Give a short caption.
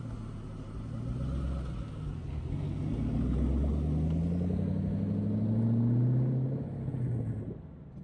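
Car engine revving several times.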